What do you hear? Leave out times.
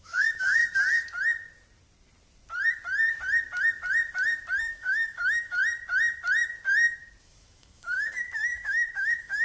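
Cockatiel singing. It gives two short rising whistles.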